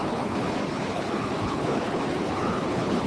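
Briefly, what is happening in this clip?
Small surf waves washing onto a flat sandy beach, a steady rushing wash with no distinct breaks.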